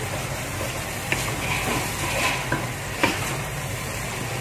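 Raw prawns sizzling in hot oil and chili paste in a wok, stirred with a wooden spatula. Three or four short knocks from the spatula against the wok, the loudest a little past the middle.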